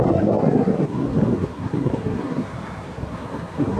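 Wind buffeting the phone's microphone: a low, unpitched rumble that eases off toward the end.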